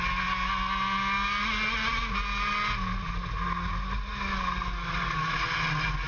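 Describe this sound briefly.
KZ2 shifter kart's 125 cc two-stroke engine at racing speed, heard onboard, running loud throughout, its pitch climbing and falling again and again as the kart accelerates down the straights and slows for corners.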